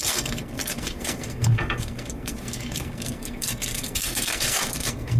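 Foil trading-card pack wrapper being torn open and crinkled by hand, in irregular crackles, with a soft low thud about one and a half seconds in and another near the end.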